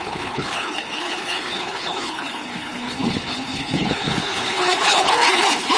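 Aquacraft SV27 RC boat's brushless motor, upgraded to 5-cell 18.5 V LiPo power, whining at high speed. Its pitch rises and falls as it runs, loudest about three and a half to five and a half seconds in, with the hiss of spray thrown off the hull.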